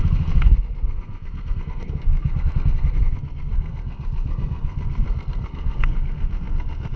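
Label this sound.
motorcycle engine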